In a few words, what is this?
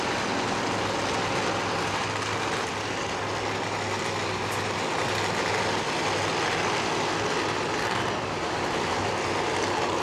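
race car engine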